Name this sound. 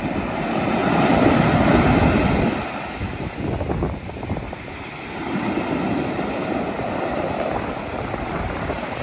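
ocean waves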